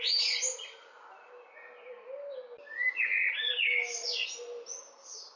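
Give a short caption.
Male common (Eurasian) blackbird singing: mellow fluted warbled phrases, each running up into a high, squeaky twitter.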